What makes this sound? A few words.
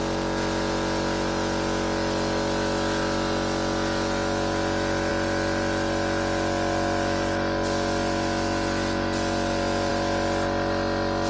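spray gun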